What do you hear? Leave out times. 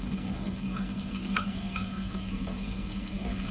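Whole climbing perch (koi fish) shallow-frying in oil in a wok: a steady sizzle and hiss.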